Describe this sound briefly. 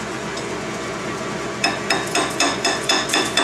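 Metal lathe running steadily, turning the freshly welded shaft.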